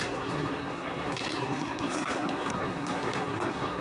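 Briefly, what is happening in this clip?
A pan of water with radish and a soup-stock pack at a rolling boil, bubbling steadily.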